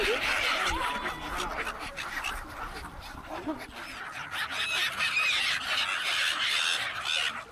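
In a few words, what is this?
bird flock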